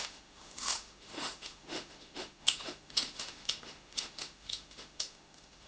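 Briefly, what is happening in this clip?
Close-miked chewing of thin fried potato chips (alur chips) with mouthfuls of rice, a run of irregular crisp crunches.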